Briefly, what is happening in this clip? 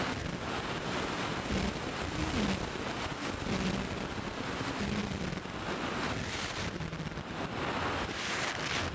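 Loud, steady wind rushing over the microphone of the onboard camera on an FPV Raptor radio-controlled plane in flight.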